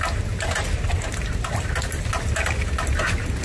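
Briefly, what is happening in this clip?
Rain falling steadily, its drops pattering in a dense run of quick, uneven ticks on nearby surfaces.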